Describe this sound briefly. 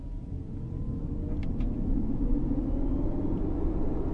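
Renault Master Z.E. electric van accelerating from a standstill, heard from inside the cab: a faint electric-motor whine rising slowly in pitch over a low road and tyre rumble that grows louder as the speed builds, with no engine sound and no gear changes.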